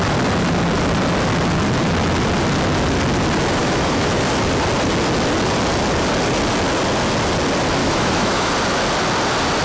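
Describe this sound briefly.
Turbine-powered RC jet in fast flight, heard through its onboard camera: a loud, steady rush of turbine and airflow noise.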